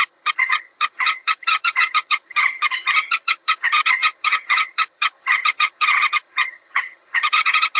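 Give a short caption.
Common moorhen calling.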